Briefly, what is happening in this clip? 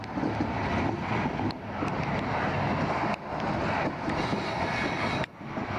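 Mostly empty CSX coal hopper cars rolling past close by: a steady rumble and clatter of wheels on rail, briefly dipping here and there.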